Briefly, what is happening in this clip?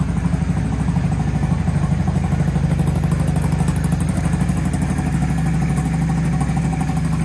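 Honda Forza Z (MF08) scooter's single-cylinder four-stroke engine idling steadily through an aftermarket muffler.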